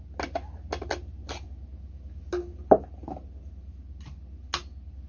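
Scattered light clicks and taps from handling a metal insulated bottle as its plastic cap is unscrewed and set down on the table, with one sharper knock a little past halfway.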